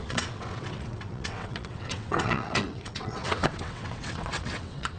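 Scattered metal clinks and knocks from hand tools against the F-150's front coil-over strut assembly as it is worked into place in the wheel well, over a low steady hum.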